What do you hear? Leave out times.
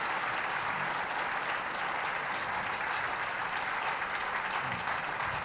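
Large audience applauding.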